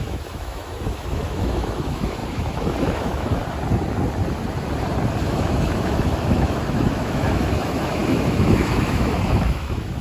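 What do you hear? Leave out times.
Small waves washing up a sandy beach in shallow surf.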